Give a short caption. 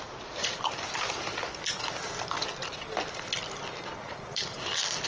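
Close-up crunching of a person biting and chewing crisp raw vegetables: a run of sharp, crackly crunches.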